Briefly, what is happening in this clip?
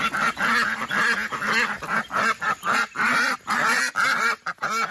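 Domestic ducks quacking almost without a break, many calls overlapping in quick succession.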